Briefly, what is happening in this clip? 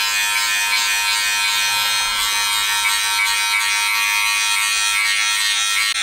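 Barber's electric hair clippers running steadily with a faint, even buzz while cutting a skin fade.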